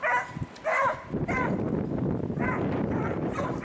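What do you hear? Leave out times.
Beagles baying while running a rabbit.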